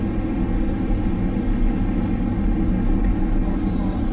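Boeing 767 taxiing, heard from inside the passenger cabin: a steady, low rumble of the jet engines at taxi power.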